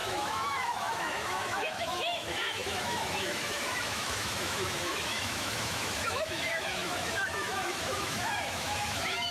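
Steady rush of water falling into the gorilla enclosure's moat, with many people's voices calling out over it throughout, some raised high about two seconds in and near the end.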